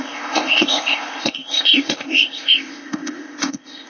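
Computer keyboard being typed on, irregular keystrokes with a few louder sharp clicks.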